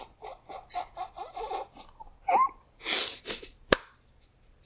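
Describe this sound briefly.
A person's wordless vocal sounds, close to the microphone.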